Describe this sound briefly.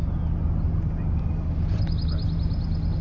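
Steady low mechanical hum.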